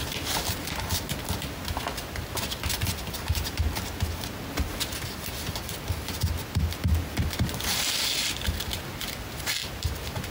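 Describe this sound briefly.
Paper and fabric scraps being handled and pressed down on a wooden tabletop.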